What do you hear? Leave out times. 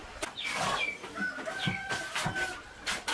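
Chickens clucking.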